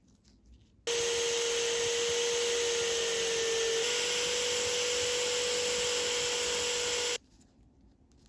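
Drill held in a bench vise starts up with a steady whine. It spins a black abrasive wheel against a small brass T-handled screw for about six seconds, rising slightly in pitch halfway through, then cuts off suddenly. Faint handling clicks come before and after.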